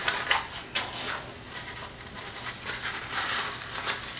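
Tulle netting rustling as a tulle wreath is pressed and handled, with a few light taps in the first second.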